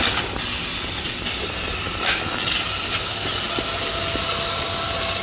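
Small motor of a Magformers toy airplane running as it rolls along a magnetic-tile track, with a sharp click about two seconds in and a faint steady whine from about four seconds in.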